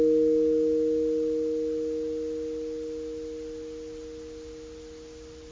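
Vibraphone chord left to ring, a few steady pitches fading slowly and evenly to almost nothing.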